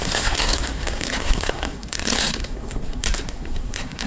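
Crinkling and rustling of a clear cellophane bag and gold crinkle-cut paper shred as a wrapped item is lifted out of a gift box, in irregular crackles with louder bunches a little past halfway and near the end.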